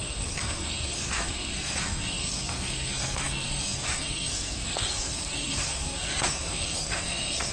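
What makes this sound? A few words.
footsteps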